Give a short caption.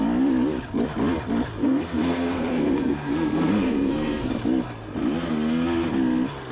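Enduro dirt bike engine under race load, its pitch constantly rising and falling as the throttle is opened and shut, with frequent brief dips where the throttle is chopped.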